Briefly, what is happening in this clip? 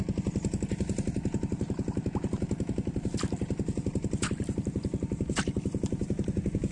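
A small engine running steadily.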